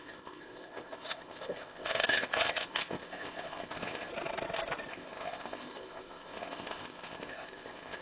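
Hand blade scraping and tearing bark off the live edge of a maple slab: irregular scratchy strokes with small crackles as bark chips break away, with one loud, dense stretch of scraping about one and a half seconds in lasting about a second.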